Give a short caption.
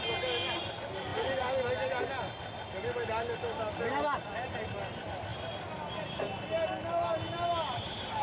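Busy street ambience.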